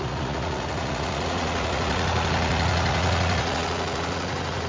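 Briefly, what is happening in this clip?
JLG 3394RT scissor lift's engine idling steadily.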